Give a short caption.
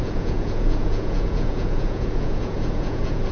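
Graphite pencil scratching steadily across drawing paper in continuous shading strokes, over a steady low hum.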